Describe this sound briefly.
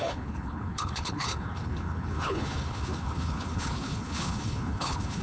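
Scattered clicks, knocks and short scrapes of camping items being picked up and set down on a wooden picnic table, over a steady low rumble.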